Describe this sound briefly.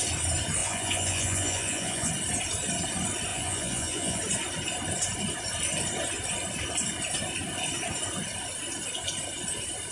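Night chorus of crickets and other insects: several steady high-pitched trills layered together.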